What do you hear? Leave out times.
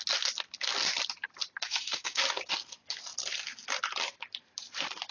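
Trading card pack wrapper being torn open and crinkled by hand.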